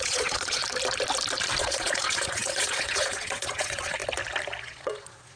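Water poured from an emptied evaporated-milk can into a blender jar of evaporated milk, splashing and gurgling for nearly five seconds, then a single knock shortly after the pour stops.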